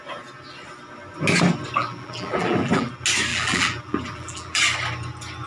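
A metal ladle clinking and scraping against a metal wok in several separate strokes.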